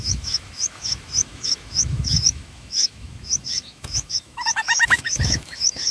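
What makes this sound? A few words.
bird chicks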